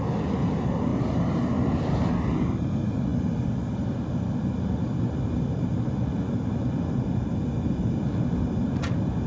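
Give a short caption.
Propane burner of a Devil Forge melting furnace running steadily at full heat, a loud even rush of gas flame.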